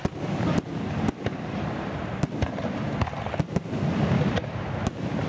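Aerial firework shells bursting in a display, about a dozen sharp bangs at irregular intervals over a steady low rumble, heard from about a quarter mile away.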